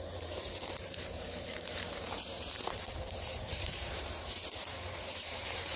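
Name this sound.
footsteps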